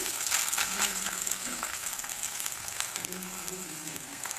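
Raw chapli kabab patties sizzling in shallow oil on a hot iron tawa. The second patty has just been laid in, and the sizzle is loudest at the start and eases slightly over the few seconds.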